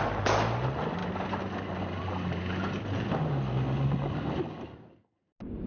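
Pickup truck pulling away hard on a gravel road: the tyres spin and crunch over loose stones while the engine pitch rises and falls. The sound fades away about five seconds in, and after a brief gap a separate short sound begins.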